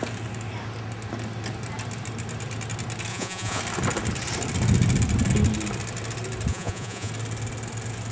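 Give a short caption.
Bicycle being ridden along an asphalt street, faintly heard over a low steady hum.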